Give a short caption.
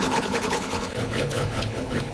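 A wooden disc rubbing on the wooden stump it sits on.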